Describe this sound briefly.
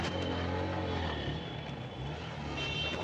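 Congested city road traffic heard from a motorbike.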